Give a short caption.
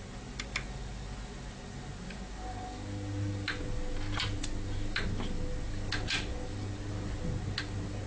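A Samsung DVD-P181 DVD player's disc loader mechanism clicking as the player powers up and initialises: about fifteen sharp clicks at irregular intervals over a faint steady hum.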